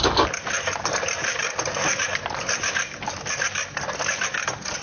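Coxreels spring-driven hose reel paying out hose: rapid clicking and scraping as the drum turns and the rubber hose is drawn off it.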